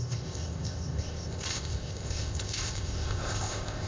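Two sharp clicks about a second apart, over a low steady outdoor background, while garlic stalks are handled.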